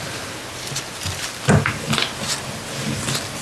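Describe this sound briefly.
Hand-turned lug cutter shaving the lower lugs of a 1911 barrel through the frame's slide stop hole: faint, intermittent scraping strokes with a few sharper clicks.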